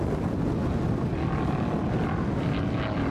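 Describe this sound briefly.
Off-road race truck's engine running hard in a loud, steady low rumble, with wind on the microphone.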